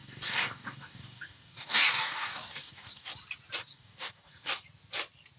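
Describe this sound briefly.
A metal spatula scraping and stirring in a steel wok of frying macaroni.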